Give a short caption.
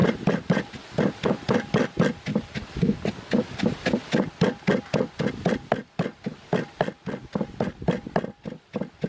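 Wooden pestle pounding garlic, chilies and salt into a wet paste in a deep wooden mortar.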